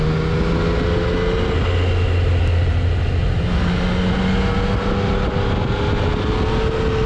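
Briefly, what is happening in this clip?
Yamaha XSR900's inline-three engine through its stock exhaust, pulling through the gears on a ride. The pitch climbs, drops at each shift or roll-off, and climbs again several times, under a steady rush of wind noise.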